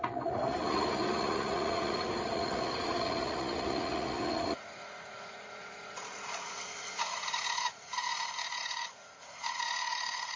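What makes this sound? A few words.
bandsaw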